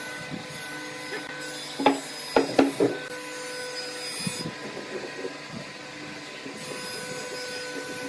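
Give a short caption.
Pine beams and hand tools being handled on a wooden workbench: scattered sharp wooden knocks and taps, some in quick pairs, with pencil scratching as lines are marked on the timber. A steady hum runs underneath.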